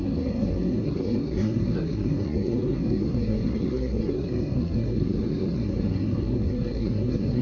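Steady cabin rumble of an Airbus A320-family jet airliner taxiing: engine noise and wheel rumble, with a thin steady high whine over it. A faint click about one and a half seconds in.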